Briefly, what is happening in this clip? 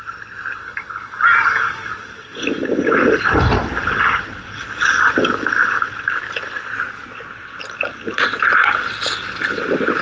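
Skis scraping and hissing across hard-packed groomed snow, swelling and fading with each turn.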